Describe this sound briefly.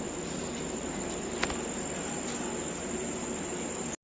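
Night insects trilling steadily in one continuous high-pitched drone.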